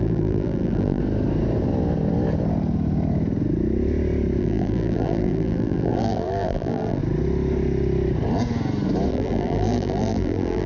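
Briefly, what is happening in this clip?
KTM EXC-F four-stroke dirt bike engine revving up and down over and over.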